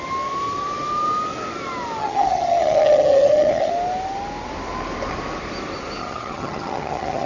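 A wailing siren, its pitch sliding slowly up and down twice, each rise and fall taking several seconds.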